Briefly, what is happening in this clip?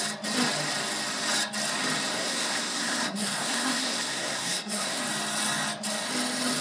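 Wood lathe running with a turning tool cutting into the spinning wood blank: a dense, rough scraping of wood being cut, over the lathe's steady motor hum.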